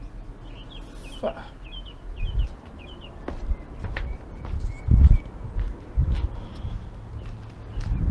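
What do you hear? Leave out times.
Small birds chirping.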